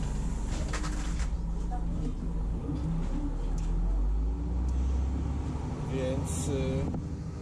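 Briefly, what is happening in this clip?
Articulated DAB bus driving at road speed, heard from the driver's cab: steady low engine and drivetrain running with road noise and a few short knocks.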